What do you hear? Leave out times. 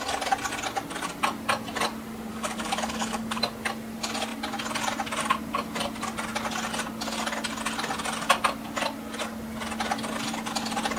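Computer keyboard typing: a fast, uneven run of key clicks over a steady low hum.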